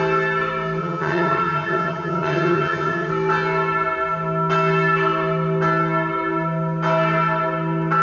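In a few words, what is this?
church bells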